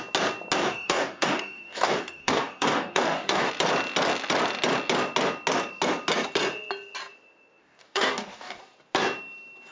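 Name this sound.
hammer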